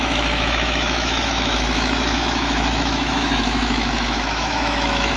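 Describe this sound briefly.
Diesel tractor engine running steadily under load, pulling a plough through dry soil, its pitch wavering slightly as the load changes. The fuel pump has just been redone, and the owner judges the tractor to be running very well now.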